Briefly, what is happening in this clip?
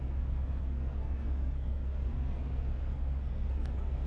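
Steady low drone of a Scania S500 truck at highway cruising speed, heard inside the cab: engine and road noise with no change in pace.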